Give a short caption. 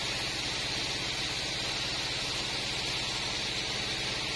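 Sawmill band saw (a Pandan Taiwan Bandsaw 36) running steadily without cutting, a constant machine hum.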